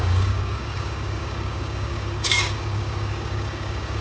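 Diesel engine of road-repair machinery running steadily with a deep rumble, with one brief hiss about two and a half seconds in.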